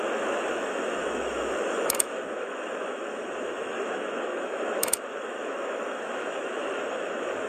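Steady rushing hiss-like noise, broken by two sharp clicks about three seconds apart.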